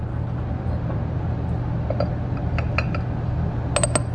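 Small metal transmission parts clinking as they are handled and set in place: a few light clicks, then a sharper cluster of two or three ringing clinks about four seconds in as a steel press cap is set on top of the stacked reaction gear. A steady low hum runs underneath.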